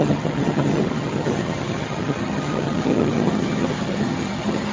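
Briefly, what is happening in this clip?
Wind buffeting the microphone over the engine rumble of a small harbour launch passing close on the river.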